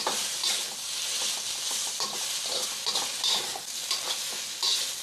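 Ginger and green onion sizzling in hot oil in a wok, stirred with a spatula that scrapes and knocks against the wok at irregular moments.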